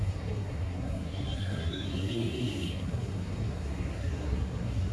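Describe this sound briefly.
Steady low rumble of a motorcycle ride through traffic, with short vehicle horn toots five or so times, spread through.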